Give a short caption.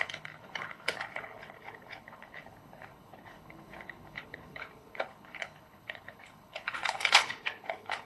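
Small screwdriver working screws out of a plastic toy bulldozer: scattered light clicks and scrapes of the metal tip and screws against the plastic body.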